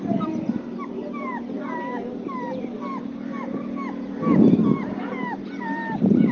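German Shepherd puppy whimpering in a steady run of short high whines, about two or three a second, each bending in pitch. Two louder dull thuds come in the second half.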